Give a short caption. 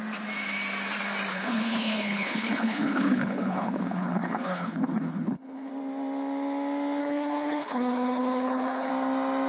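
Rally cars driven hard on a tarmac special stage, the engine note climbing and dropping with gear changes and throttle lifts. It comes in three separate passes, each one cut off abruptly.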